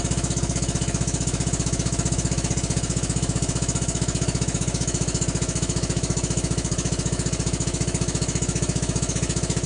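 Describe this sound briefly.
Outrigger boat's inboard engine running with a rapid, even beat.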